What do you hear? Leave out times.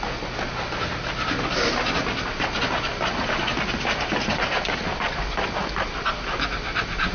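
American Staffordshire Terrier panting quickly and steadily.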